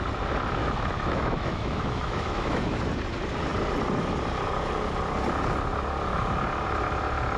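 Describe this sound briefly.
Motorcycle engine running steadily while riding over a rough gravel and dirt road, with a dense low rumble underneath.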